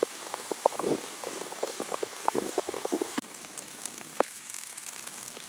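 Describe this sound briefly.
Rain in a wet forest: individual raindrops hitting irregularly over a steady hiss of rainfall.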